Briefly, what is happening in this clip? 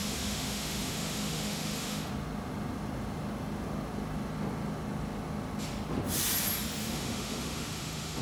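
New York City Subway train standing at the platform with a steady mechanical hum.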